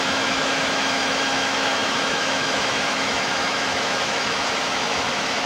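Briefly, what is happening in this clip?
A steady fan-like hum and hiss with one low steady tone.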